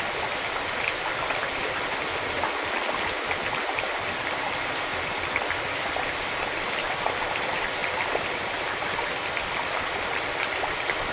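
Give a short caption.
Steady rain falling, an even hiss with the scattered patter of individual drops striking a surface.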